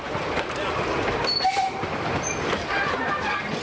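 Narrow-gauge railway carriages and brake van rolling past over pointwork, the wheels clattering steadily over rail joints, with a brief wheel squeal a little over halfway through.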